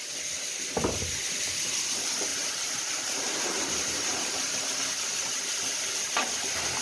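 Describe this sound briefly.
Homemade vertical auger grain mixer running on its 2.2 kW three-phase electric motor: a steady hiss of grain churning in the tank and pouring out through the discharge chute.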